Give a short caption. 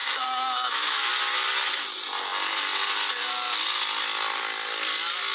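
Loud, steady car-cabin noise: a road rush with an even low engine hum beneath it.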